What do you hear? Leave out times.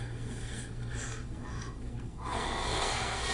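A man breathing out hard.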